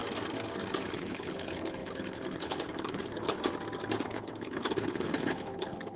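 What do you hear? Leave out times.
Two Beyblade Burst Turbo Hercules H4 tops spinning in a plastic stadium: a steady whirring of their tips on the stadium floor, with many sharp clicks as they knock together.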